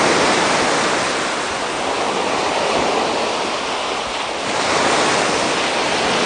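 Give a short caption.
Small sea waves breaking and washing up a sandy beach.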